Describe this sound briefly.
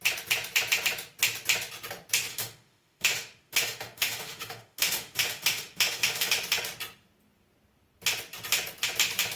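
Olivetti Studio 46 manual typewriter being typed on: rapid key strikes clacking in quick runs, broken by short gaps.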